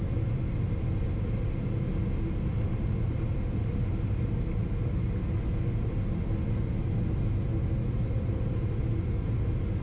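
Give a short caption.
Steady cabin noise inside a Boeing 777-300ER on final approach: the low rumble of its GE90-115B turbofans and the airflow, heard from a window seat beside the engine.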